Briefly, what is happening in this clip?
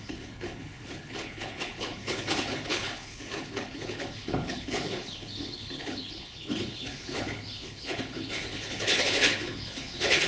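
Painting knife working oil paint onto a stretched cotton canvas: irregular scraping and dabbing strokes.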